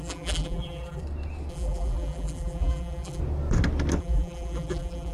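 A few scattered small metallic clicks as pliers grip and turn the nut on the back of a cam lock fitted in a baggage door, with a faint steady low hum underneath.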